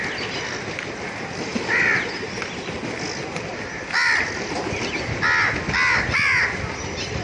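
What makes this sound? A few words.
crow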